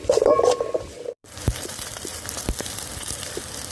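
A wooden spatula stirring garlic cloves and shallots in an aluminium pan, knocking and scraping so the pan rings briefly. After a short break about a second in, a steady sizzle of the garlic and shallots frying in sesame oil, with a few faint pops.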